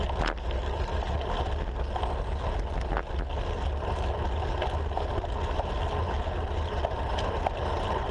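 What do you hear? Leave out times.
Steady wind rush and road rumble picked up by a camera on a road bike's handlebars while riding, with a few faint knocks.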